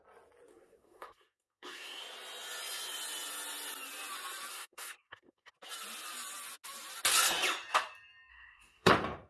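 Cordless circular saw crosscutting the end of a live-edge ash slab in short spells, its motor whine sinking slowly under load. Near the end the blade spins down, with two loud knocks.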